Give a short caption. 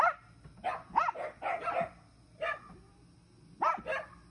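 Dog barking in short, sharp barks, sometimes single and sometimes in quick runs of two to five.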